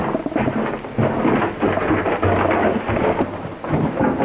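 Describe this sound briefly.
Footsteps scuffing over debris and a concrete floor, with handling knocks from a moving handheld camera.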